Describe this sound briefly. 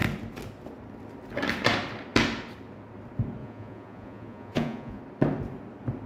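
Tarot cards being handled on a table: a run of crisp swishes and taps as the deck is shuffled and cards are drawn.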